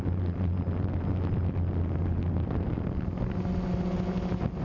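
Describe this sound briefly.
DJI Phantom 1 quadcopter's motors and propellers humming steadily.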